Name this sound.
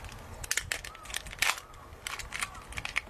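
toy car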